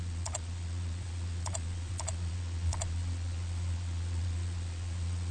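Computer mouse buttons clicking five times, each click a quick press-and-release pair, over a steady low electrical hum.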